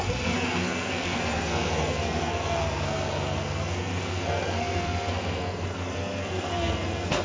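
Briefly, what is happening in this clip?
Gehl SL 5640 skid steer loader's diesel engine running at working speed.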